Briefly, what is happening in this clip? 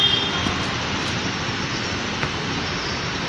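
Steady rushing background noise.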